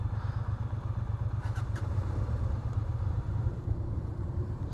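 Honda Transalp 650's V-twin engine running steadily at low revs, a low pulsing rumble. A couple of sharp clicks come about two seconds in.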